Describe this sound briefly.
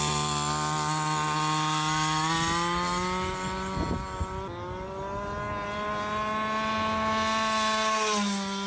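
Redcat Rampage XR Rally 1/5-scale RC car's small two-stroke gas engine idling.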